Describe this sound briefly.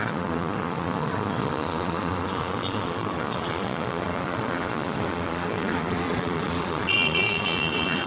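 Steady road traffic noise.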